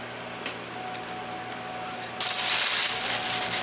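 Plastic bag of shredded cheese crinkling loudly as it is handled, starting about two and a half seconds in, after a single light click a little earlier.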